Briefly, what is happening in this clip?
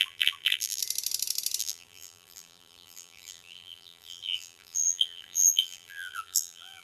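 Birds chirping.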